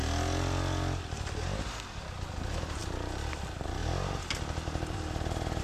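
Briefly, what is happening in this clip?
Enduro motorcycle engine revving up and down a few times.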